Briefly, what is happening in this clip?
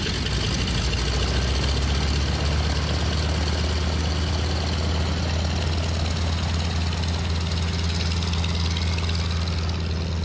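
1928 Ford Tri-Motor 5-AT-B's nine-cylinder Pratt & Whitney Wasp radial engines running with a dense, crackling sound.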